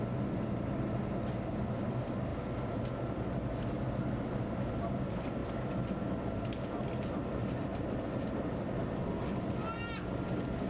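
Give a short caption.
Keihan limited express electric train running at speed, heard from the driver's cab: a steady rolling rumble with a faint steady whine and scattered light clicks from the wheels on the rails.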